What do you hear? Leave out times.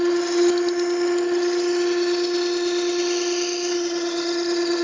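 Makita 9820 electric water stone running with a steady tone, its 120-grit wheel grinding the bevel of a plane iron held in a jig. Steel on wet stone gives a hissing scrape that swells and fades.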